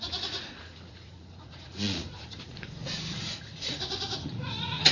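Goats bleating in a pen: short bleats, one with a wavering pitch about four seconds in, and a sharp knock about five seconds in.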